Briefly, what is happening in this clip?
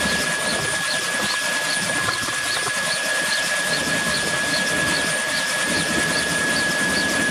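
Kaman K-MAX (K-1200) helicopter starting up.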